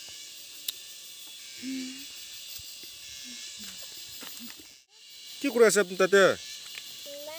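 Steady buzzing of forest insects. A person's voice sounds briefly about one and a half seconds in, and a louder voice calls out with a rising and falling pitch near the end.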